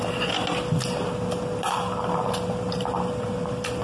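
Eating pomegranate arils with a spoon from a clear plastic plate: scattered small clicks of the spoon on the plate and the crunch of chewing the hard seeds, the sharpest click about two seconds in, over a faint steady hum.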